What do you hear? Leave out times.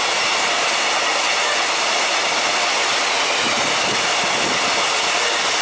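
Freight train of open coal wagons rolling past at speed.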